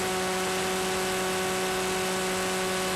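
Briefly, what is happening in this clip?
Steady buzzing drone over heavy hiss, unchanging in pitch, on the onboard audio of an FPV plane's analog video downlink.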